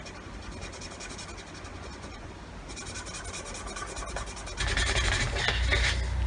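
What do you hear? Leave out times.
Felt-tip pen colouring in on paper.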